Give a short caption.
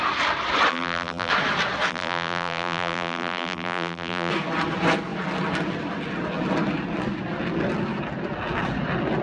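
Loud, continuous jet engine noise from a delta-wing fighter jet flying overhead.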